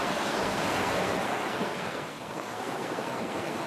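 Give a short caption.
Ocean surf.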